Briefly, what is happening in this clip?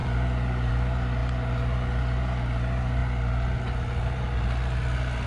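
New Holland 5630 tractor's diesel engine running steadily at about 1800 rpm under load, pulling a disc harrow through tilled soil.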